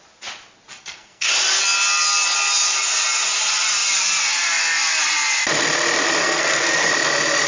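A power tool starts abruptly about a second in and runs loudly and steadily. About five seconds in its sound changes and grows deeper. Before it starts there are faint knocks and scrapes.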